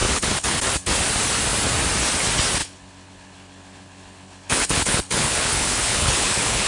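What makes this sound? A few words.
air blow gun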